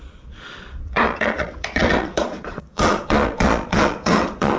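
A mallet knocking a motorcycle's rear axle through the swingarm and wheel hub. First a few lighter taps, then from about three seconds in a steady run of firmer blows, about three a second.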